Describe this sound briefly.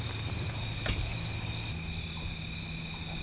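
Insect chorus of crickets trilling steadily.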